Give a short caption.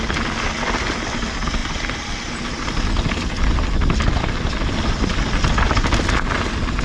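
Mountain bike riding down a dirt singletrack: wind buffeting the action camera's microphone as a steady low rumble, with knobby tyres rolling over dirt and the bike rattling in scattered small clicks.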